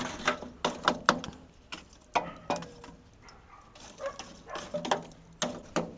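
Freshly lit open cooking fire crackling as it catches, with irregular sharp cracks and pops.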